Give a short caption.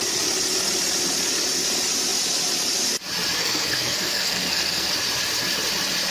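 Petrol-engine portable horizontal band sawmill running steadily while its band blade cuts through a log, a constant engine noise under a loud high hiss.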